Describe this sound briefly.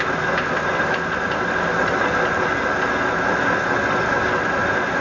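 Metal-cutting band saw running.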